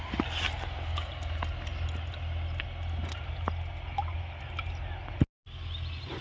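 Liquid insecticide poured from a small plastic bottle into a plastic bucket of water, a faint trickle and drips over a steady low hum. The sound drops out for a moment near the end.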